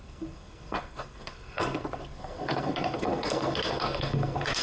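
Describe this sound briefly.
Sizzix Big Shot die-cutting machine being hand-cranked.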